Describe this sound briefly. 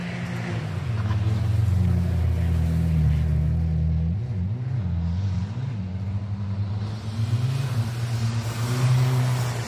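Racing car engine on a dirt circuit, revving up and dropping back again and again as the car accelerates out of and slows into the corners, with its pitch rising and falling.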